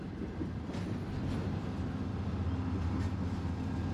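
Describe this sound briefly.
Canadian Pacific double-stack intermodal container cars rolling past with a steady rumble and clattering wheels.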